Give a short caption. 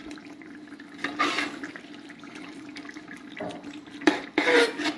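A spoon stirring chunks of meat in thick curry gravy in a large aluminium pot: wet scraping and sloshing in a series of separate strokes over a steady low hum.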